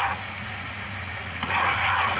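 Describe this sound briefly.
Sugar and fish sauce boiling hard in a nonstick frying pan, a bubbling sizzle as the mixture reduces to drive off its water.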